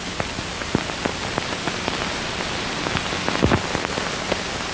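Crackle of scattered clicks and pops over faint hiss and a low steady hum: the surface noise of a worn old film print's soundtrack running with no programme on it. The loudest pops come in a cluster about three and a half seconds in.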